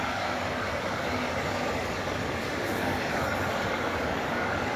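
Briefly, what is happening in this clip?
Freight train of tank wagons rolling past at close range.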